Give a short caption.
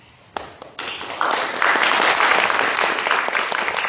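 Audience applause.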